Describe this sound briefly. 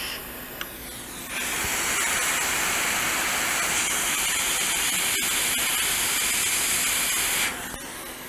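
Hot air rework station blowing a steady hiss of air onto the logic board while small resistors are reflowed.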